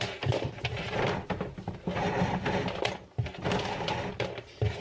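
Handling noise as an electrical cable is pulled through a wardrobe, scraping against the chipboard panels, with scattered knocks and clicks throughout.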